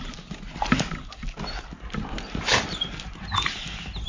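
Belgian Malinois dogs play-fighting: scattered short vocal noises and scuffles come at irregular moments.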